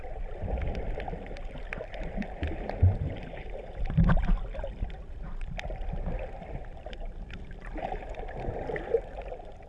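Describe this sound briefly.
Underwater sound heard through a GoPro's waterproof housing: a steady, muffled watery hiss and gurgle with scattered faint ticks.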